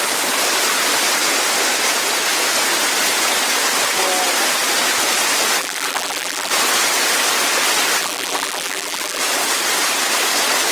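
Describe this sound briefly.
Small rocky stream pouring over a little cascade: a loud, steady rush of water.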